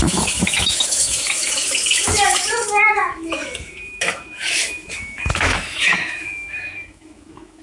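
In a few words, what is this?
water tap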